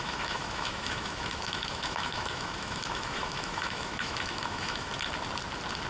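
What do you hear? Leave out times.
Underwater seabed ambience picked up through a GoPro Hero 3's waterproof housing: a steady hiss with a constant, irregular crackle of sharp clicks.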